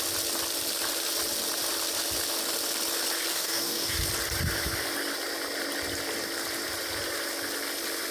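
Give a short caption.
Electric well pump with a deep-well jet (ejector) on a borehole, running with a steady hum while water flows.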